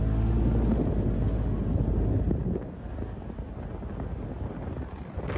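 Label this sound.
vehicle engine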